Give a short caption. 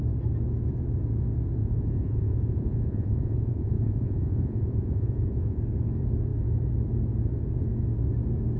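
Steady low roar inside the cabin of an Airbus A320 in flight, heard from a window seat beside the engine.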